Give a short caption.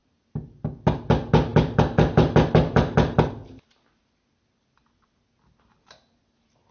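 Screwdriver working screws on the metal brush-holder plate of an antique vacuum motor housing.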